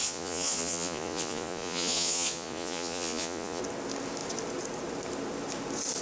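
Handling noise from a plastic tablet case as protective film is peeled off it: a few short crackles and rustles, with one half-second hiss about two seconds in. A steady low machine hum runs beneath.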